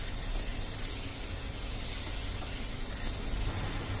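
Chicken pieces frying in oil with garlic and chili in a frying pan, giving a steady, even sizzle.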